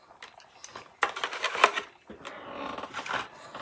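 Plastic blister packaging of a carded diecast car being pried open and the car pulled out: scattered clicks and crackles, busiest between about one and two seconds in, then a softer rustle.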